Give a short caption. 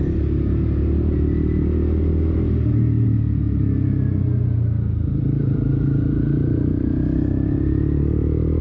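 Motorcycle engine running under way.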